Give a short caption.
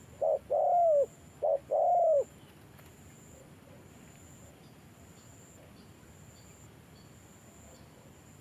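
Spotted dove cooing.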